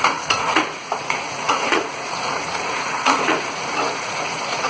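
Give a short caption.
Chicken lollipops sizzling in sauce in a non-stick frying pan while a wooden spatula stirs and tosses them.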